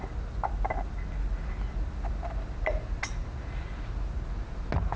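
Close handling noises: a few light clicks and taps, then two sharp knocks near the end.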